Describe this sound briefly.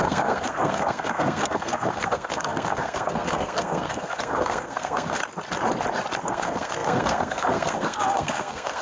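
Running footsteps pounding along with the jostle of gear on a body-worn police camera during a foot chase, mixed with voice-like sounds.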